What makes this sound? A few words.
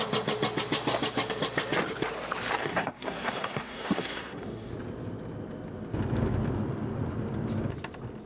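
footsteps, car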